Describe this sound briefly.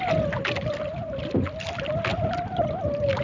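Small fishing boat's engine running, its pitch wavering slightly up and down, over a low rumble of water and wind noise.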